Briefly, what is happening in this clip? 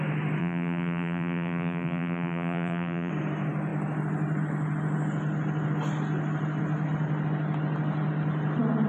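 Diesel passenger train standing idle at a station platform, its engine running with a steady low hum under a wash of station noise.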